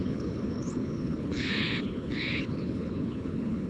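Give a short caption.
Wild birds calling: a series of short, harsh, raspy calls, several of them in pairs.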